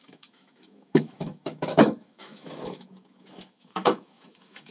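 Pliers and an adjustable wrench clinking and knocking as they come off a brass hose fitting and are set down on a wooden bench, with the rubber pressure-washer hose being handled. There are a few sharp knocks, the loudest about two seconds in.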